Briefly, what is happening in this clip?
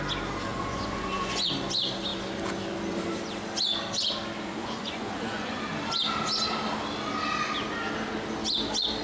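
A small bird chirping.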